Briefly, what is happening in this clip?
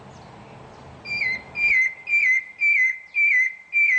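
Rufous-bellied thrush singing.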